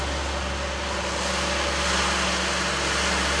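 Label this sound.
diesel engine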